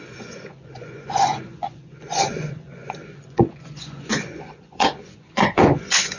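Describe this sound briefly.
Hands handling and pressing layered fabric scraps and lace onto a craft mat: soft rustling broken by scattered clicks and taps.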